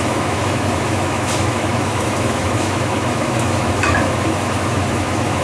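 Rice frying in a pan on a gas stove with a steady hiss and low hum. About three and a half seconds in, a metal spatula strikes the pan once with a short, ringing clink.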